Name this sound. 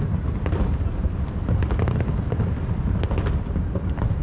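fireworks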